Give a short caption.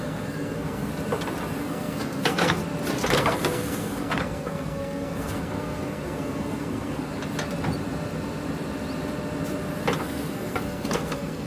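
JCB 3DX backhoe loader's diesel engine running steadily under load as the backhoe arm digs and swings, with brief whining tones from the hydraulics now and then and several sharp metallic clanks from the arm and bucket.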